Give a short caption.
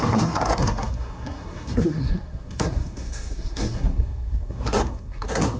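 Scrap metal pieces being handled and tossed off a trailer onto a scrap pile: a series of metal clanks and clatters at irregular intervals, with a steady low rumble underneath.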